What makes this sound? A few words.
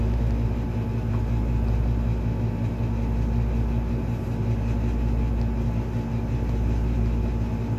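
hum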